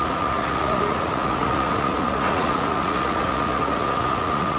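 Steady hiss of room background noise carrying a constant high whine that does not change.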